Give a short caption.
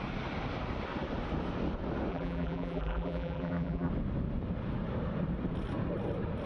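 Loud, steady wind noise buffeting the microphone over the rush of water from a boat at sea.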